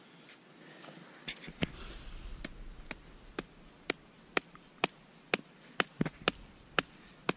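A wooden stake being driven into the ground with a hatchet: sharp knocks at a steady beat of about two a second. A louder knock and scuffling come first, before the steady hammering.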